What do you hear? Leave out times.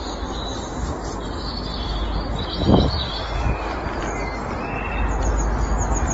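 Small birds chirping and singing.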